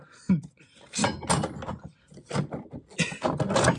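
A man's voice in short wordless bursts, probably laughing, with no clear sound from the jack being turned.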